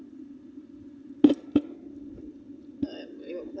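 Two sharp clicks about a third of a second apart, about one and a half seconds in, then a fainter click near three seconds, over a steady low hum. Faint voices come in near the end.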